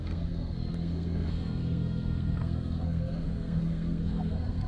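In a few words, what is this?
rooster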